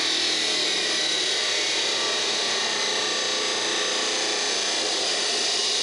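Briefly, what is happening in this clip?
Abrasive chop saw cutting through steel stock.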